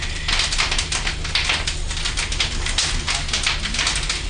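Fire crackling and popping densely and irregularly inside a steel flashover training container, with a low steady hum underneath.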